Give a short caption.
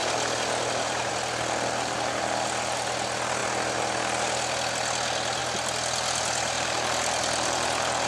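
Radial piston engines of a World War II bomber.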